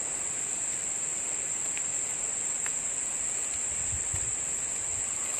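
Insects calling steadily in the surrounding vegetation: one unbroken, high, even buzz.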